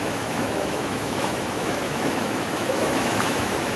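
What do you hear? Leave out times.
Sea water rushing and churning along the side of a moving ship's hull, a steady wash of noise.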